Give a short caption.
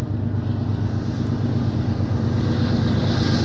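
Diesel locomotives leading a double-stack container train, their low engine drone growing steadily louder as the train approaches.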